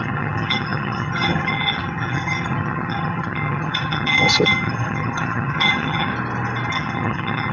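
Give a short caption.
Light metallic clinks and scrapes of steel feeler-gauge blades against a steel cylinder liner as the ring gap is tried with the 80 blade, a handful of scattered clicks over a steady background hum.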